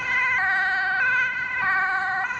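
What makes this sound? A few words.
ambulance siren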